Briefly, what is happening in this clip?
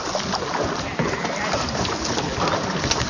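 Outdoor ambience at a fishing pond: faint chatter of many distant anglers, small water sounds and light wind on the microphone, with scattered faint clicks.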